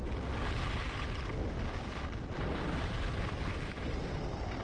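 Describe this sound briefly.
Wind buffeting the microphone as a steady low rumble, under skis scraping across snow in rhythmic turns.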